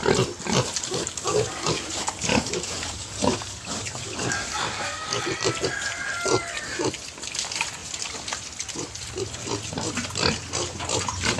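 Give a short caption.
A pen of young Large White × Landrace crossbred piglets grunting.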